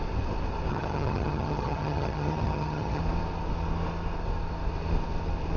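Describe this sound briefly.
Heavy wind rush on the microphone of a Suzuki Burgman 650 maxi-scooter at highway speed, with the engine droning underneath.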